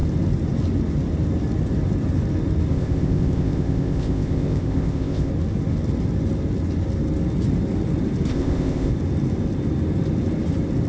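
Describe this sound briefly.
Airliner cabin noise heard from a seat beside the wing: a steady low rumble of the jet engines and airflow, with a faint even hum running through it.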